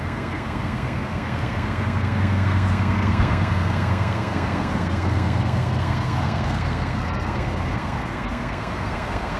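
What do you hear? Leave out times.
NSW TrainLink V set electric double-deck intercity train pulling slowly into the platform.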